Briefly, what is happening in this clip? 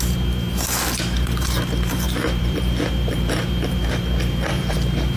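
A person biting into and chewing a breaded fried piece of food close to the microphone: soft crunching and small mouth clicks.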